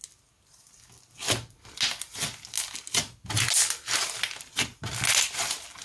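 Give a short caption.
Hands squeezing, poking and pressing crunchy slime studded with small beads, giving rapid, dense crackles and pops.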